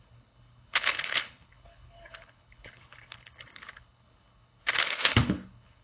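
A plastic 3x3 speedcube being turned: short bursts of quick clicking as its layers are snapped through the moves, one burst about half a second in and a louder one near the end, with fainter clicks in between. Near the end the cube is set down on the mat.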